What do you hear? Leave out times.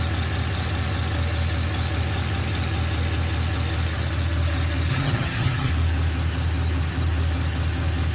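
1936 Ford 21-stud flathead V8 running.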